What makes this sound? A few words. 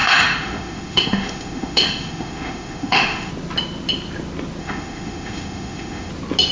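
fork and dish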